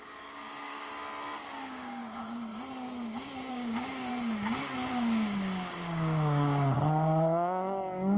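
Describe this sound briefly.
Two rally car engines at full stage pace, one after the other. First, a Ford Fiesta rally car runs hard at high revs.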